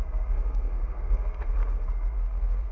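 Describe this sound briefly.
Riding a motorcycle: steady, loud wind rumble on the bike-mounted camera's microphone with the motorcycle running beneath it, and a few short clicks.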